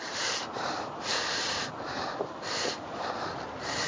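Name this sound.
breathing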